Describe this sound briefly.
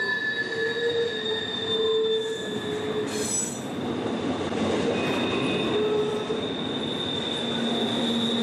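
Double-stack intermodal well cars rolling past, a steady rumble of steel wheels on rail with several high squealing tones from the wheels that waver and come and go.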